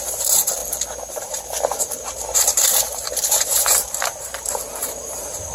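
Litter of Jindo puppies nursing from their mother: faint, irregular little clicks and smacks, a few a second, with no rhythm.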